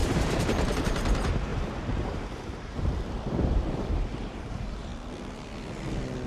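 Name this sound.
machine gun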